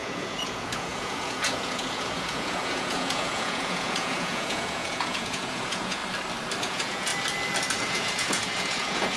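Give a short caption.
HO scale model trams running on track: the steady hiss and whirr of small electric motors with many sharp clicks from wheels on the rails.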